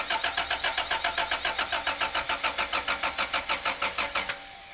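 1991 Toyota Corolla's engine being cranked over by its starter on a freshly charged battery, in rapid even pulses of about eight a second. The cranking stops abruptly about four and a half seconds in.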